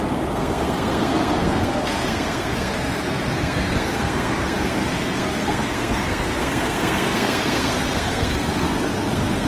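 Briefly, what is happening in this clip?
Steady wash of breaking surf mixed with the babble of a crowd of bathers.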